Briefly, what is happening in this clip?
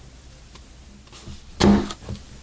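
Gloved hands rubbing, turning and opening a cardboard smartphone box, with scraping as the lid slides off its base.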